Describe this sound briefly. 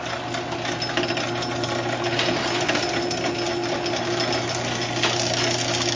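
Chain-drive garage door opener raising the door: the motor hums steadily while the drive chain clatters and rattles along the rail.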